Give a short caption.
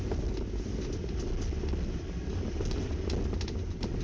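Iveco Massif 3.0 HPT's four-cylinder turbodiesel running steadily under way on snow, heard from inside the cab as a loud, deep drone, with scattered short knocks and clicks over it.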